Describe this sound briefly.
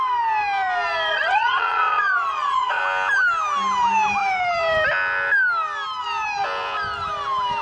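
Police car sirens sounding together as the cruisers pass: pitch sweeps falling over and over, broken by short blasts of a steady horn-like tone.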